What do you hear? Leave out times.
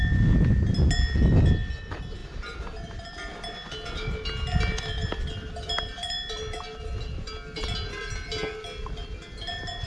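Many cowbells on a grazing cattle herd clanking irregularly, the bells ringing at several different pitches.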